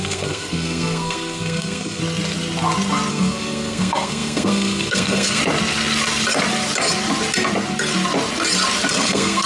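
Vegetables and field beans sizzling in oil in an aluminium pressure cooker while being stirred. From about four and a half seconds in come many quick clicks and scrapes against the metal pot.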